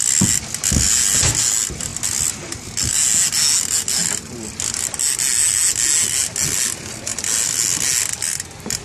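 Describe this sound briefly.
Fishing reel being cranked in on a hooked salmon, a mechanical whirring that comes and goes in spells.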